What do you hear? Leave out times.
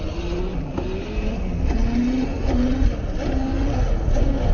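Riding noise from electric bikes on the move: steady wind and road rumble on the microphone.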